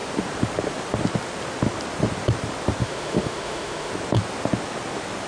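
Praying mantis chewing on a Japanese grass lizard: a dozen or so soft, irregular crunching clicks, with one louder crunch about three-quarters of the way through.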